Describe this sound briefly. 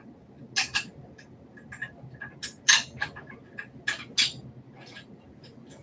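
A 7/16 ratchet and socket clicking in quick back-and-forth strokes while it undoes the bolts that hold a wheelchair's rear caster.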